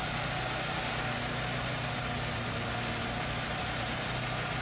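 Construction machinery engines running steadily, chiefly the concrete mixer truck beside the chute, with a constant low hum.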